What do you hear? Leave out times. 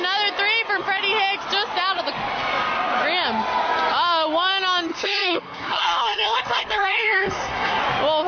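Basketball being dribbled and bouncing on a hardwood gym floor during live play, with shouting voices in a large, echoing gym.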